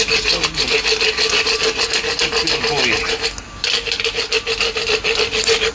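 Horse's teeth being rasped with an equine dental float while the mouth is held open in a gag. The rough filing strokes come in a steady run over a steady hum, with a short break a little before three and a half seconds in.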